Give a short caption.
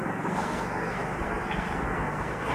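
Steady background noise with a low, wavering hum: room tone, with no distinct event.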